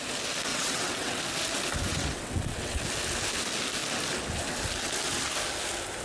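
Knobby mountain-bike tyres hissing over a sandy, gritty trail as a line of riders passes close by, swelling in a few waves as they go past one after another. A few low thumps of wind buffeting the microphone come about one and a half to two and a half seconds in.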